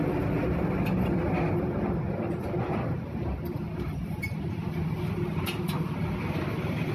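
A few sharp metal clinks of a ring spanner working the nuts on a tractor's rear wheel hub, over a steady low mechanical hum.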